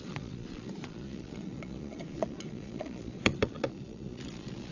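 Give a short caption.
Plastic spatula knocking and scraping against a nonstick frying pan as an omelette is folded over, with sharp clacks.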